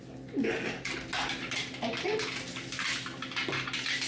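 Scattered clicks, taps and crinkles from hands working at a table with plastic bags, foil pans and a spoon in a plastic cup, beginning about a second in, with a couple of brief bits of voice and a faint steady hum underneath.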